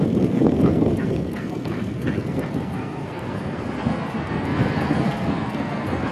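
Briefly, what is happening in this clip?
Wind buffeting the microphone and bicycle tyres rolling on pavement, a loud steady rumble.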